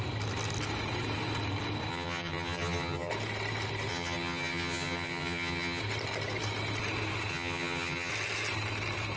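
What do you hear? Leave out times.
Steel parts clinking and knocking as they are handled, over a steady low hum.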